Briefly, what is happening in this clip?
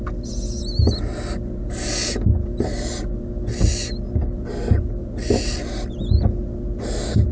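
Barn owls in a wooden nest box hissing.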